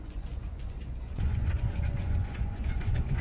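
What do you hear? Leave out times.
Outdoor ambience: a steady high insect drone with short bird chirps.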